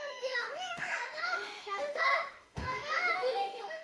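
Young children's voices, high-pitched chatter and squeals while playing, with one dull thump about three-quarters of the way through.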